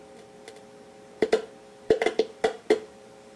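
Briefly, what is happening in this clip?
Steady electrical hum from the radio's amplifier and speakers.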